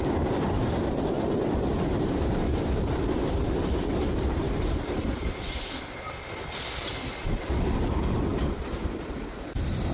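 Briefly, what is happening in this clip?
New York City subway trains running through underground stations: a loud, steady rumble of steel wheels on rail, with brief high wheel squeals.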